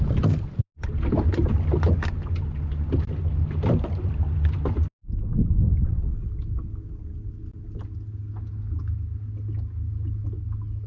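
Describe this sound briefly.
Small boat under way on choppy water: water splashing and slapping at the hull with wind on the microphone, broken by two abrupt cuts. In the last part a steadier low hum with a faint even tone comes from the electric outboard motor driving the boat.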